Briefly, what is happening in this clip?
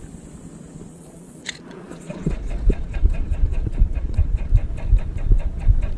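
Spinning reel being cranked steadily to retrieve line, its gearing giving a rapid, even ticking over a low rumble.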